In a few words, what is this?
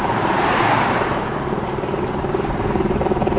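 police siren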